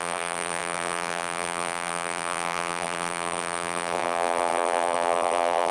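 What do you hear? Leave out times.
Diesel-electric passenger train approaching round a curve.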